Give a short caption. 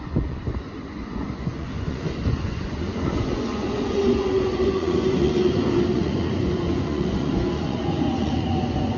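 A ten-car Chūō Line rapid train of 211 series 5000 and 313 series 1100 cars passing through the station at speed without stopping.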